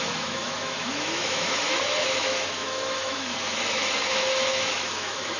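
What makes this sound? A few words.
machine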